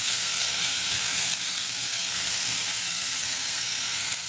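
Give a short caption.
Finely diced onion hitting a hot stainless steel frying pan and sizzling as it sautés, stirred with a silicone spatula.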